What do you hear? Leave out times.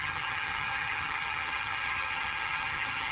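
Model railway DCC sound decoder playing a steady diesel engine running sound.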